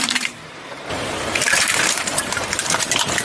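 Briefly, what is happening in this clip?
A car tyre rolling over and crushing brittle objects.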